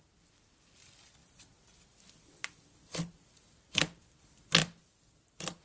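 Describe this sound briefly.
Fluffy pink cloud butter slime being squeezed and kneaded by hand, giving off short sharp crackling pops as the airy slime is pressed. A few faint clicks come first.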